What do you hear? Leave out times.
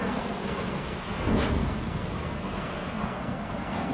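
Sea rushing past a ship's bulbous bow as it cuts through the waves.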